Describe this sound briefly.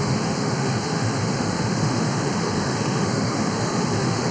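A river in flood: muddy floodwater rushing and churning in a loud, steady roar that holds unchanged throughout.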